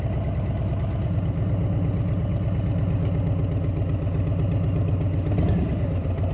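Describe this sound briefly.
Motorcycle engine running steadily at low speed, with an even beat of firing pulses.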